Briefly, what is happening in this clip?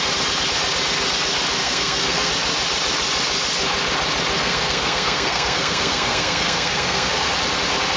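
Band sawmill running, its blade sawing through a large log: a loud, steady machine drone with a hiss of cutting that shifts in tone a few times.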